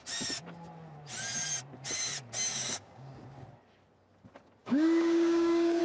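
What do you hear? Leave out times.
A cordless drill run in about eight short trigger bursts while drilling out old screw holes in a fiberglass boat deck.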